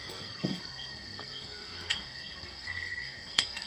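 Crickets chirping steadily at night, a continuous high trill with regular repeated chirps. Near the end come two sharp clinks of cutlery against dishes.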